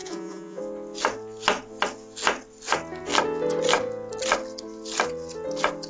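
Chef's knife slicing an onion into half-rings on a wooden cutting board: about ten sharp knocks of the blade hitting the board, roughly two a second, starting about a second in.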